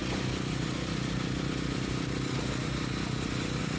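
Small engine of concrete-pouring machinery running steadily at a constant speed.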